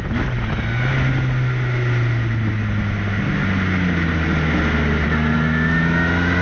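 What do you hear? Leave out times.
Maserati Birdcage race car engine heard from its open cockpit at speed.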